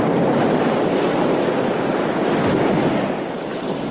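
Small sea waves washing onto a sand and pebble beach: a quiet, steady surf wash without a break, easing slightly near the end.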